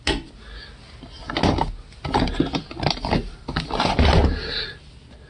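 Irregular clicks and light knocks of hand-held hard plastic and metal parts being handled, with a louder thump about four seconds in.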